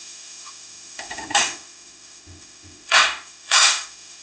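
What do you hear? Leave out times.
Spatula scraping and stirring crumbly food in a nonstick frying pan. There are a handful of short scrapes with pauses between.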